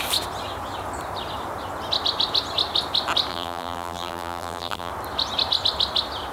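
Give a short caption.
Bewick's wren singing.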